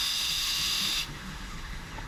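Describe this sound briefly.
Scuba diver breathing underwater through an open-circuit regulator.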